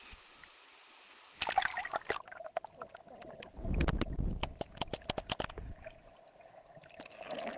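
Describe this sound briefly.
Waterfall water pouring and splashing onto a waterproof camera's housing, with a steady rush and many sharp spattering knocks.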